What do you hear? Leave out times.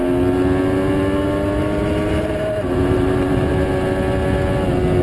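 Triumph Street Triple R's three-cylinder engine at full throttle on track.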